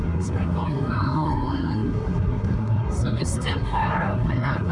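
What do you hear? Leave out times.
Steady road and engine rumble inside a moving car's cabin.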